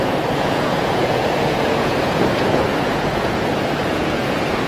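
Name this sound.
rooster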